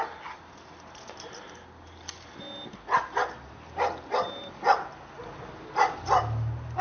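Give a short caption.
Dog barking through a chain-link fence: about a dozen short, sharp barks in quick groups.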